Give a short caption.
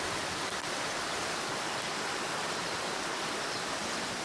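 Steady rush of flowing stream water, with scattered short clicks and taps from hands handling food on a wooden board.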